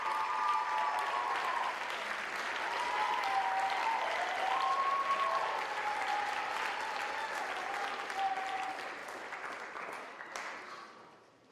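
Audience applauding, with high calls and whoops over the clapping; the applause fades away near the end.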